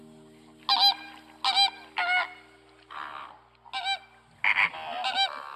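Flamingos honking: a string of short, nasal, goose-like honks, some in quick pairs.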